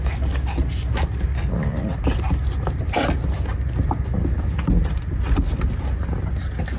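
Chow chow puppies scuffling in rough play on a wooden deck: their claws and paws click and scrabble on the boards in quick, uneven taps, with a single loud thump about five seconds in.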